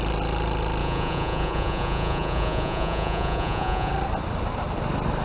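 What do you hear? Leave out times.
Onboard sound of a 270cc single-cylinder four-stroke rental kart engine running hard, its pitch rising on the straights and falling back into the corners.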